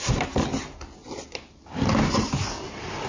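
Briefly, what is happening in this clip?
Cardboard packaging handled by hand: scattered rustles, scrapes and soft knocks as a box's flaps are opened and the packing inside is moved.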